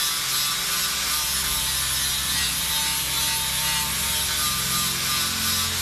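Angle grinder running steadily with its disc pressed against the Piaggio ET2 scooter's metal front bodywork, grinding off paint and surface rust.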